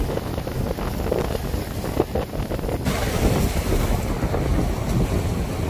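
Wind blowing across the microphone over the wash of sea waves.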